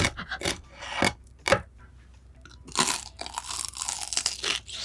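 Close-miked crunching and chewing as someone bites into crispy fried food. Sharp, crackly crunches come at the start, again about a second in, and in a thicker run from about three seconds in.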